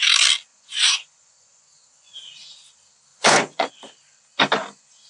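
Two short rasping strokes of a file across a chainsaw chain cutter, then a few sharp knocks and clicks of hand tools set down on a plastic pickup bed liner.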